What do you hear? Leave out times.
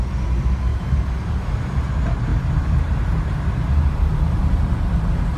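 Steady low rumble of a car driving in slow city traffic.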